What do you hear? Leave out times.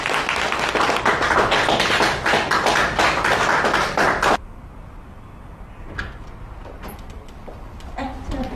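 A group of students clapping their hands in applause, dense and steady.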